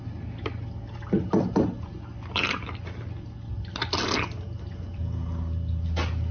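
Plastic squeeze bottle (snuffer bottle) sucking water and black sand out of the chevron grooves of a sluice table: a handful of short watery bursts, the loudest a little over three and a half seconds in. A low steady hum comes in past the middle.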